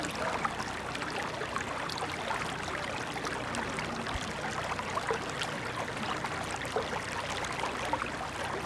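Shallow creek running over stones: a steady babbling of water with many small splashes and gurgles.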